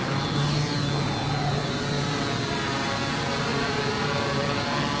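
Multirotor delivery drone's six rotors whirring as it lifts off with a parcel slung beneath; the motor whine rises in pitch in the first moment, then holds steady.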